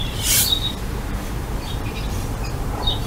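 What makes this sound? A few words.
birds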